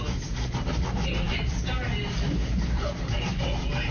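Leather shoe being worked over during a shoe shine: quick, repeated rubbing strokes.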